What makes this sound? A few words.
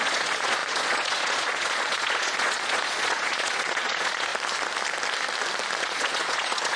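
audience applause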